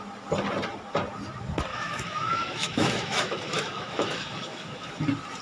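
Handling noise from a phone held close to the microphone: rustling against clothing, with a sharp click about one and a half seconds in and another knock about a second later.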